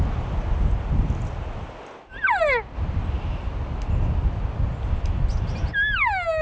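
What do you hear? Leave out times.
Elk calls blown by a hunter: three short, falling cow-elk mews.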